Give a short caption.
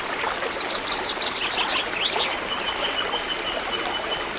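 Steady trickle and rush of a running stream.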